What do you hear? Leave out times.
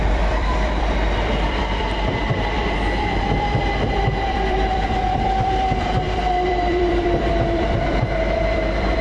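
Two coupled Class 387 Electrostar electric multiple units arriving and slowing to a stop, their electric traction whine falling slowly in pitch as they brake, over the steady rush of wheels on rail.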